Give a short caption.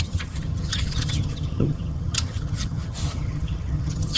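A plastic squeegee scraping and tapping irregularly as vinyl registration numbers are rubbed down onto a boat's hull.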